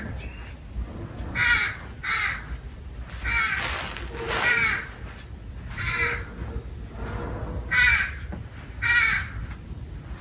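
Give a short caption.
A bird calling faintly over and over.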